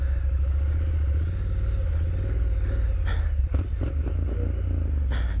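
Triumph Street Scrambler's parallel-twin engine running steadily under throttle on a muddy dirt trail, with a few brief knocks and clatters in the second half.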